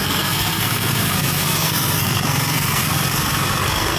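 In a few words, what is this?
tractor engine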